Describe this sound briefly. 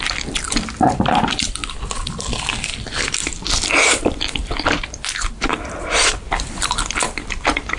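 Close-miked chewing and biting of a black sesame cream-filled doughnut, with dense irregular mouth clicks and soft squishing as the fried dough and cream are chewed.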